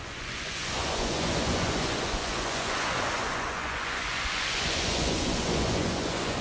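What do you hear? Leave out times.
Sea waves breaking on a beach of round pebbles (mongdol), with the stones rattling in the wash.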